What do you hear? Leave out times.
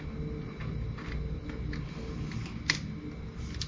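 Light, irregular metal clicks and taps of small parts being handled and seated on a 125cc ATV engine's clutch assembly. A faint, steady hum runs underneath.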